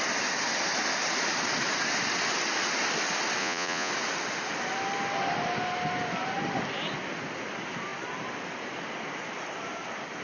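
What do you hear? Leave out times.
Whitewater rushing steadily through an artificial slalom course's rapids. There is some wind on the microphone.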